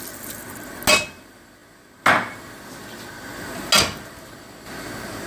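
Kitchenware knocking sharply against the rim of a steel cooking pot three times over about three seconds, as ingredients are tipped into boiling soup.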